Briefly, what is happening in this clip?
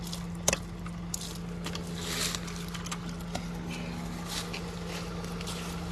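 John Deere compact tractor engine idling steadily, with scattered clicks and knocks of a plastic bucket and its lid being handled.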